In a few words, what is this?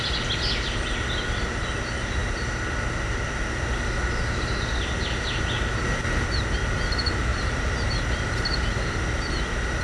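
motor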